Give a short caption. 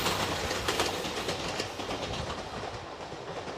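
A red Anpanman-livery JR 2700-series diesel express train passing close by, its wheels clattering over the rail joints.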